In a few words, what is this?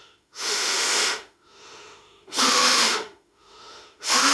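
blowing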